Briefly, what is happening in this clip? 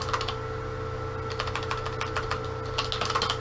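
Computer keyboard being typed on in quick runs of keystrokes with short pauses between them, over a faint steady hum.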